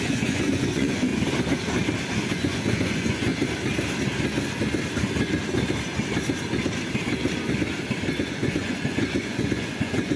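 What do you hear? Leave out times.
A long freight train of open-top gondola wagons rolling steadily past: a continuous rumble of steel wheels on rails, with a constant run of small wheel knocks and clatter.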